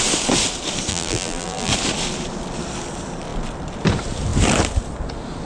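Handling and rummaging noises from boxes of stored odds and ends such as cables: scattered knocks, clunks and rustling, the sharpest knock about four seconds in, with another about four and a half seconds in.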